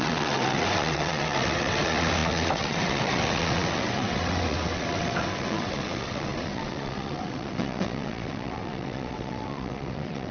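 KiHa E130-500 series diesel railcar running close by, its diesel engine humming steadily over the rumble of the wheels. About halfway through, the sound drops to a quieter, even rumble as another railcar approaches from farther off.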